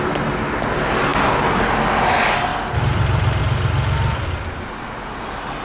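Car engine running as the car pulls away, a low rumble that swells about two and a half seconds in and then fades toward the end.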